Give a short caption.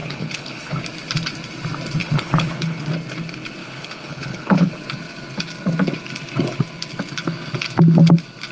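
Underwater ambience heard through a GoPro's waterproof housing during a dive: a steady hiss scattered with many short, sharp clicks and crackles.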